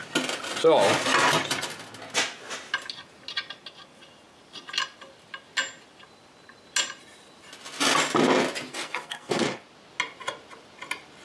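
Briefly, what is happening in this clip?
Steel parts of a wrecker pulley head being handled and a nut on its pin turned with a combination wrench: irregular metal-on-metal clinks and clanks.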